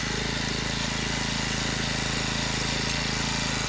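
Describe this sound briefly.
Yanmar MTe30 mini tiller's small engine running steadily under load, its rotary tines churning through dry, stony soil.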